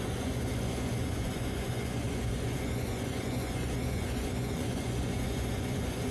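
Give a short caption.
Brazing torch flame burning with a steady rushing roar while the copper joints of a refrigeration filter drier are brazed.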